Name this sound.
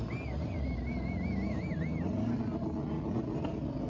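race car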